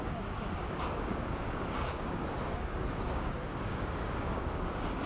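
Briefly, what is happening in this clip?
Loud steady wind rushing over the camera microphone under an open tandem parachute, rising and falling in gusts as the canopy banks through steep turns.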